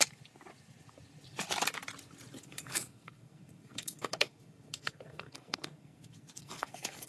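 Thin metallic foil sheet and paper being handled, crinkling and rustling in short irregular bursts.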